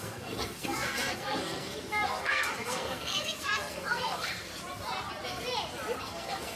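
Several children's voices chattering and calling out at once, the general hubbub of a busy animal barn.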